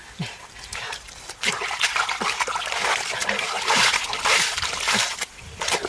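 Hands churning and slapping through mud and shallow water while groping for fish, with irregular splashes that grow busier and louder through the middle.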